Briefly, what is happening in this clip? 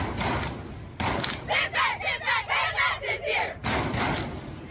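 A squad of girls shouting a cheer chant together in unison, in two shouted phrases. Sharp percussive hits keep the beat throughout.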